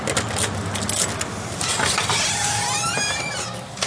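Glass shop door being opened: several sharp clicks of the handle and latch, then a rising squeak about three seconds in, over a steady low hum.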